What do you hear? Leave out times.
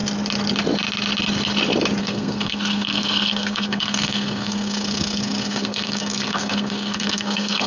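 Sponge scrubbing a metal amplifier chassis panel in a plastic basin of soapy water: irregular rasping strokes, splashes, and small metallic clinks and knocks as the panel shifts against the basin. A steady low hum runs underneath.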